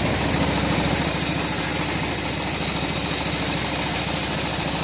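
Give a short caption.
Homemade band sawmill running steadily while its blade rips a teak plank lengthwise into beam stock.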